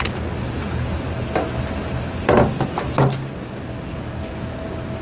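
A few sharp knocks, the two loudest about two and a half and three seconds in, over a steady low hum.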